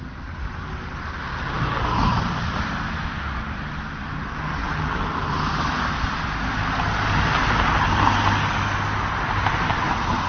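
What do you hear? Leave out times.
Road traffic.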